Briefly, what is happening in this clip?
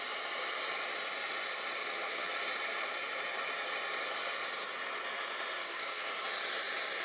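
Steady loud rushing noise, like a running blower or fan.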